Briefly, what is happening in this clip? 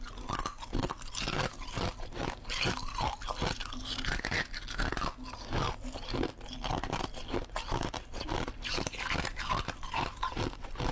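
Close-up crunching of hard ice being bitten and chewed, starting with a thin icicle-style ice stick: a dense, irregular run of sharp cracks and crackles with no pauses.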